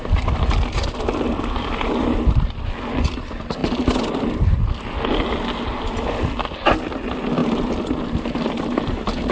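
Mountain bike descending a dirt trail: tyres running over the ground and the bike rattling over bumps, with gusty wind rumble on the microphone. There is a sharp knock about seven seconds in.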